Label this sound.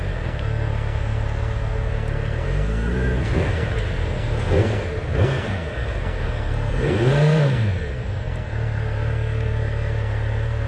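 motorcycle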